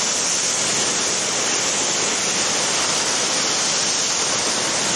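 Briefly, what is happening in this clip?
Rough sea surf breaking against a sea wall: a steady rushing wash of waves.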